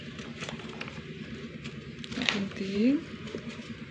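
Scissors snipping through a sheet of paper in a run of small cuts, slowly. A short voice sound rises briefly about two and a half seconds in.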